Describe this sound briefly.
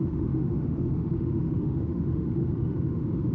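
Cabin noise inside a Boeing 737 MAX 8 airliner: a steady, unbroken low rumble of its CFM LEAP-1B engines and the airflow over the fuselage.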